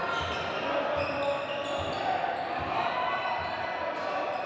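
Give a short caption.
Basketball game in play in a large gym: the ball bouncing on the hardwood court amid indistinct voices of players and spectators, all echoing in the hall.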